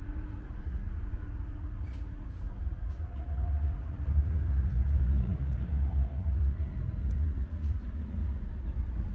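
Tram in motion heard from inside the car: a steady low rumble of wheels on rails, louder for a few seconds midway. A faint motor whine sits above it and falls in pitch near the end, with a few light clicks and rattles.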